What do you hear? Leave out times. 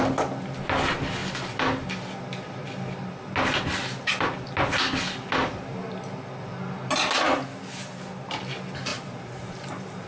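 Kitchen knife cutting a lemon on a cutting board: irregular knocks and taps of the blade and the lemon against the board.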